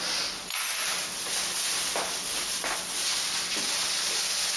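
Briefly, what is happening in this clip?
A few sharp knocks and thumps.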